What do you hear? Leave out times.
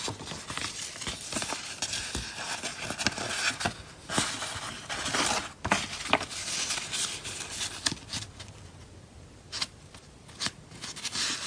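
A sheet of origami paper being folded and creased by hand: irregular rustling and crinkling.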